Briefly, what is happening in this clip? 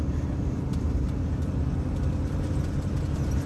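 A truck driving slowly on a dirt road, heard from inside the cab: a steady low engine and road rumble.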